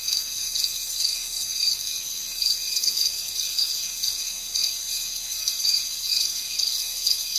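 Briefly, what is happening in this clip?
Insects chirping in a steady, high-pitched, rapidly pulsing trill.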